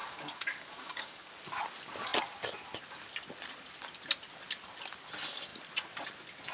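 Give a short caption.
Fingers mixing and scooping rice in a steel plate while eating by hand: scattered light clicks and scrapes on the metal, with a few short animal sounds in the background.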